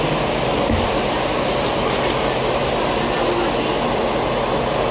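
Steady background hiss with two small, sharp clicks, one about half a second in and another about two seconds in.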